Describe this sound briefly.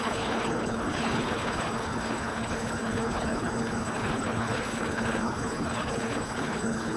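Bixler 2 model plane's Turnigy D2826 1400kv brushless motor spinning an 8x5 propeller in steady flight, a constant hum over rushing wind on the onboard camera's microphone.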